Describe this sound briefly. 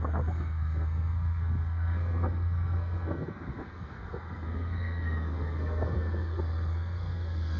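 Low steady rumble of passing road traffic and a Boeing 767 freighter's jet engines on final approach.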